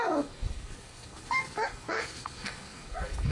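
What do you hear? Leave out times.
Australian kelpie puppies whimpering and yelping.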